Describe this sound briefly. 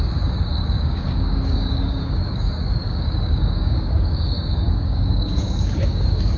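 Insects trilling steadily in one continuous high-pitched note, over a low rumble.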